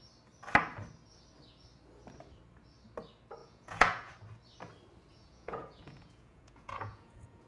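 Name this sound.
food dropping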